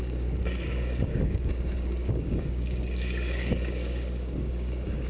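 Fishing boat's engine running with a steady low hum and rumble, with wind buffeting the microphone. Brief higher-pitched sounds rise over it about a second in and again around three to four seconds in.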